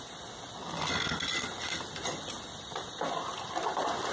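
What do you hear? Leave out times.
A spoon stirring in a metal cooking pot of sugar syrup, scraping and clinking against the pot.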